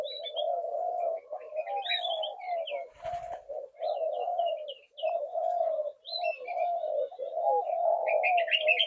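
Several spotted doves cooing at once, their calls overlapping almost without a break, with small birds chirping higher above them, most busily near the end. A brief rustle about three seconds in.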